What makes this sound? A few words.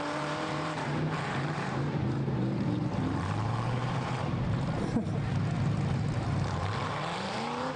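car engine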